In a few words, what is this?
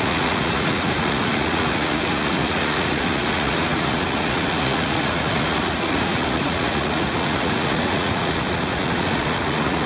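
waterfall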